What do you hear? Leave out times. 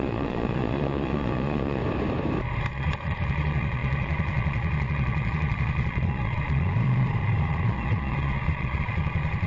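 Ducati motorcycle engine running at speed with heavy wind rush over a bike-mounted camera.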